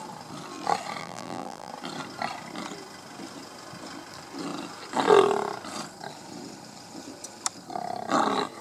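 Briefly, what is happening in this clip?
Lions growling over a buffalo carcass as they squabble while feeding, in irregular outbursts.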